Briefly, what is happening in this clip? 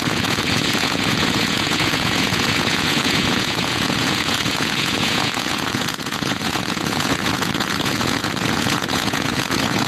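Eye Trix ground fountain firework burning: a steady hiss of spraying sparks with dense crackling throughout.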